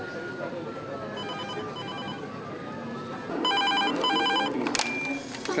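Telephone ringing in double rings: a faint double ring about one and a half seconds in, then a louder double ring from about three and a half to five seconds, followed by a sharp click. Faint voices murmur underneath.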